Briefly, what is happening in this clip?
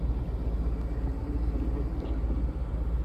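Outdoor street noise: a steady low rumble of traffic on a town street.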